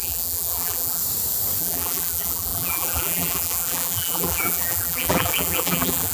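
Outdoor woodland sound over a steady high hiss, with a few short bird chirps. From about halfway in, footsteps walk on a path of dry pine needles and stones.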